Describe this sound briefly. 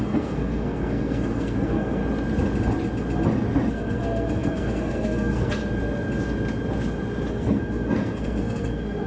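Shinano Railway SR1 series electric train heard from on board as it slows.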